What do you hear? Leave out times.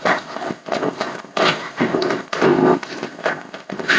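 Cardboard box and packaging being handled and opened: irregular scraping and rustling with a few sharp knocks.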